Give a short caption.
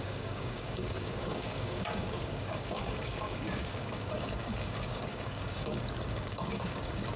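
A silicone spatula scraping and knocking against a steel pan as cooked chicken is scraped out into a pressure cooker of gravy: scattered sharp clicks and taps over a steady low hiss.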